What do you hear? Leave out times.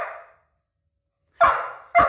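A dog barking loudly at a closed door: seven sharp single barks, several in quick pairs, asking to be let back inside.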